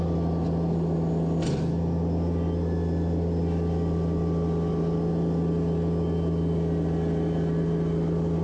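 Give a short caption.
Yanmar compact tractor's diesel engine running at a steady speed while the tractor is driven across a lawn, heard loud from the driver's seat.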